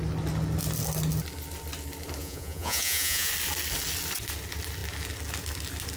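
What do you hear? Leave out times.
Fish and melting cheese cooking in a wok over a gas burner, a faint steady sizzle over a low hum.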